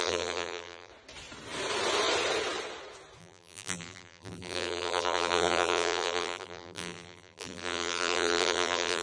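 Liquid self-levelling floor compound pouring from a bucket and splashing onto the floor, a rushing flow that swells and fades several times and breaks off abruptly a few times.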